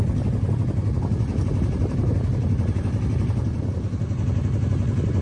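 Yacht's Yanmar inboard diesel engine running steadily under way, a low, even, rapid chugging.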